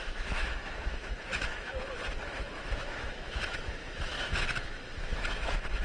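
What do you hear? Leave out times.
Strong wind buffeting the microphone over surf breaking and washing against rocks, a loud steady rumble and hiss.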